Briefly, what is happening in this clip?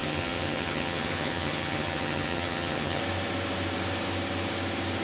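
Boat's inboard diesel engines, the Volvo Penta TAMD74EDC, running steadily, heard loud and close from the open engine room with a deep, even drone.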